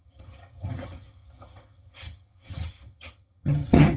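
A series of knocks and bumps from hands on a wooden tabletop, with one louder thump about half a second in and the loudest double thump about three and a half seconds in.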